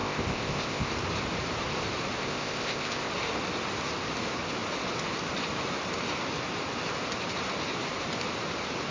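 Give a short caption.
Heavy rain pouring steadily: a dense, even hiss with faint scattered ticks of drops striking.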